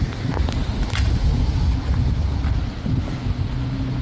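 Outdoor wind rumbling on the microphone of a handheld phone camera, with a few short sharp clicks in the first second or so.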